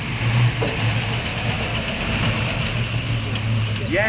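Toyota Land Cruiser pickup's engine running as the truck drives slowly, a steady low hum with a light rumble.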